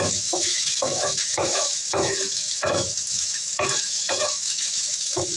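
Sliced shallots, garlic and ginger sizzling in hot oil in a non-stick frying pan, fried until golden brown, while a wooden spatula stirs them, scraping across the pan about twice a second.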